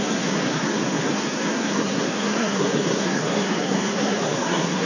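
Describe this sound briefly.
Steady hiss with a faint hum from running aquarium equipment: pumps, moving water and fans.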